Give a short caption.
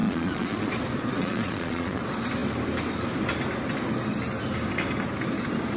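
Turntable pallet stretch-wrapping machine running, a steady mechanical rumble with hiss as the loaded pallet turns and stretch film is pulled around it.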